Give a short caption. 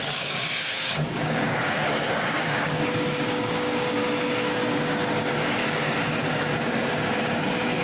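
Vacuum cleaner running, its hose nozzle sucking coffee grounds out of an espresso machine's grinder burr chamber.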